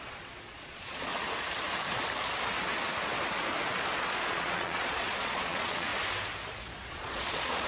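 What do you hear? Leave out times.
Shallow ocean surf washing up over sand.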